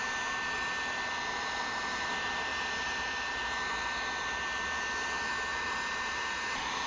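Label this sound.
heat gun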